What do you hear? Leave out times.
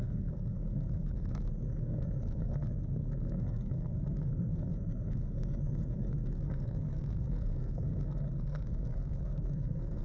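Steady wind rush buffeting the camera microphone, with road noise, as a Brompton folding bicycle coasts fast down a paved road.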